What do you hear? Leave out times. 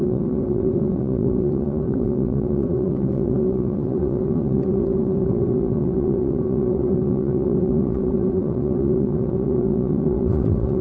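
Cabin noise inside an Airbus A321neo taxiing, its Pratt & Whitney PW1100G geared turbofans at idle.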